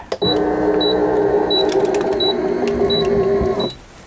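HTVront Auto Tumbler Press's motor running steadily for about three and a half seconds as its heated chamber clamps shut around a glass can at the start of a press cycle, stopping abruptly just before the end. A short high beep sounds about every two-thirds of a second while it closes, and a click comes just before the motor starts.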